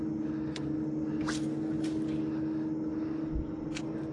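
Boat motor running with a steady hum, with a few brief sharp high-pitched sounds over it.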